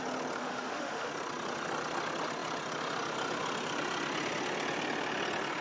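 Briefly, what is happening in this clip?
Toyota LandCruiser VDJ79's 4.5-litre V8 turbo-diesel running at low revs as the truck crawls through a washout, growing steadily louder as it comes closer.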